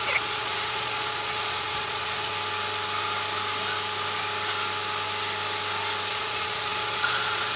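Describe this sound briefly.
Metal laser melting machine running.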